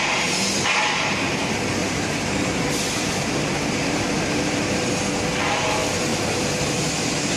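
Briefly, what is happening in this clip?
PVC die-face hot-cutting pelletizing line running: steady machine noise with several steady hum tones under a hiss that swells now and then, from the extruder drive, the centrifugal blower and the vibrating sieve.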